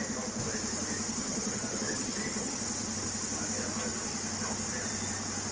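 Heavy diesel engine idling with a fast, even throb, over a constant high hiss.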